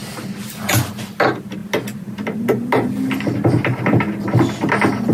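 Irregular light clicks and taps of hand work on a vise screw, as a split wooden retaining collar is fitted and screwed in place on the threaded rod, over a low steady hum.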